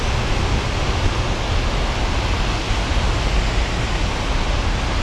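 Steady rushing outdoor noise with a heavy, fluttering low rumble, the mix of wind and city background picked up by an action camera's microphone.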